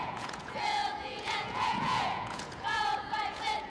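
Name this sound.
cheer chant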